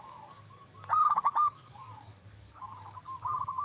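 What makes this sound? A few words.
zebra dove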